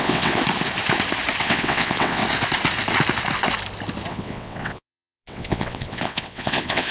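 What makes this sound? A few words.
horse hooves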